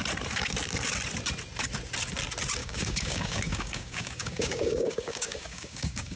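Puppies' paws padding and scrabbling on a wet trampoline mat: a run of quick, irregular taps, with a brief squeak about four and a half seconds in.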